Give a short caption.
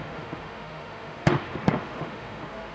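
Aerial fireworks shells bursting.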